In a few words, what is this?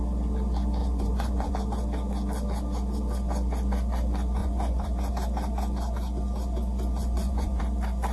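paintbrush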